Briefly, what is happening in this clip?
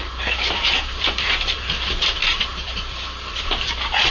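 Small dog panting in short, irregular noisy puffs.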